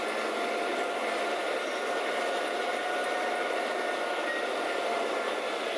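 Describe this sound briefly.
Western Star roll-off truck running its diesel engine and hydraulic hoist to pull a loaded roll-off dumpster up onto its tilted bed: a steady mechanical rumble.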